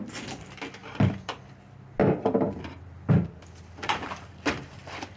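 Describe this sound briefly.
Several sharp knocks and clatters with brief rustling between them: a spray can, seasoning shakers and a knife being set down and moved around plastic-wrapped beef roasts on a metal sheet pan on a wooden counter.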